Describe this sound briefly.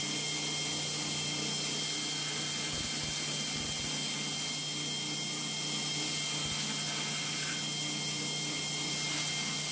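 Belt grinder running steadily while a wooden knife handle is pressed against and shaped on its abrasive belt, a motor hum under a steady high whine and sanding hiss.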